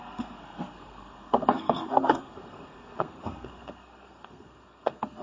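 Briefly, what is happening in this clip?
Plastic windshield wiper cowl on a Ford Freestar being pried and pulled loose with a pry tool: irregular clicks, knocks and scrapes of plastic clips and panel edges, over a rustling noise.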